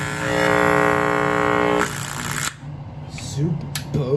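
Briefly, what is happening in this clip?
A small Bose speaker driver being blown.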